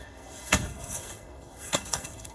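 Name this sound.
fish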